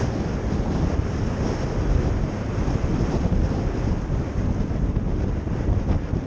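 Wind buffeting the microphone of a camera mounted on a moving motorcycle: a steady, heavy rush.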